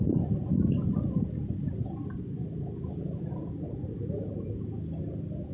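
Steady low rumbling outdoor background noise, with a few louder low bursts in the first second and a half.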